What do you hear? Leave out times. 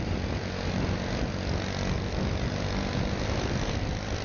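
Steady engine drone and wind rush of a ride through motorcycle traffic.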